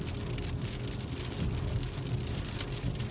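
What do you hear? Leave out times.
Rain falling on a car's roof and windshield, heard from inside the moving car, over a steady low drone of engine and road noise.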